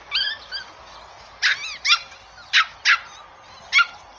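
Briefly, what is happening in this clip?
West Highland White Terrier puppy giving many short, high-pitched yips and whimpers in quick succession while knots are carded out of her coat.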